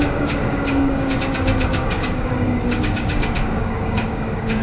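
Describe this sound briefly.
Inside an E235-1000 series green car at a station stop.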